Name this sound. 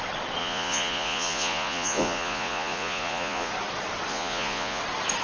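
bird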